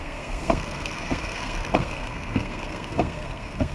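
Car driving on a wet road in heavy rain, heard from inside the car: a steady wash of rain and tyre noise with a short knock about every 0.6 s, evenly spaced.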